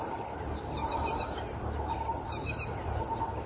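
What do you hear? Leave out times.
Outdoor ambience: a low rumble of wind on the microphone.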